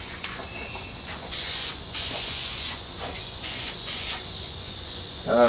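Aerosol spray paint can spraying in four short hissing bursts, starting about one and a half seconds in.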